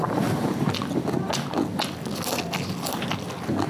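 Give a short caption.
Close-miked eating of spicy dry instant noodles: slurping and chewing noodles and crunching bites of fresh lettuce leaf, with many small clicks.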